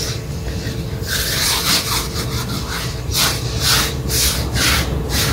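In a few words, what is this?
dough kneading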